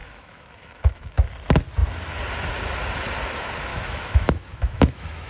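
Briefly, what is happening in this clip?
Daytime aerial fireworks.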